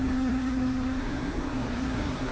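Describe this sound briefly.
Brushless electric motor and propeller of a Parkzone P-51D Mustang BL foam RC plane droning steadily in flight, heard from a camera mounted on the plane over a steady rush of airflow noise.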